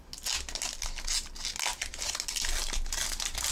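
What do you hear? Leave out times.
Foil Pokémon booster pack wrapper being torn open by hand, crinkling and crackling throughout.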